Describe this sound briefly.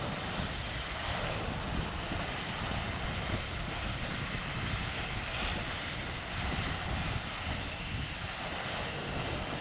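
Keikyu electric train passing slowly through a depot's automatic train washer: a steady rushing of water spray and rotating brushes over a low rumble.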